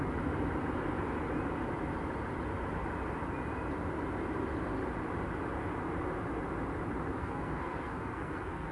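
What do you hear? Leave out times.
Boeing 737-800's CFM56-7B jet engines rumbling steadily as the airliner slows on the runway after landing. The sound fades gradually as it turns and rolls away.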